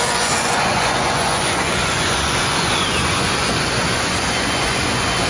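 CNC router running with its dust extraction: a steady rushing hiss with machine noise. A steady tone stops under a second in, and a faint falling whine follows a second or so later.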